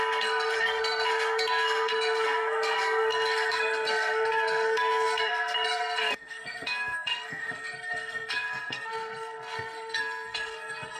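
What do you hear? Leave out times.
Temple bells ringing for an evening aarti: several bells of different pitch are struck rapidly and without pause, clanging together.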